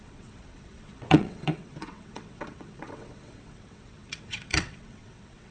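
Plastic toy figures being handled and set down on a tabletop: light clicks and taps, the loudest about a second in, a few more over the next two seconds, and three quick ones near the end.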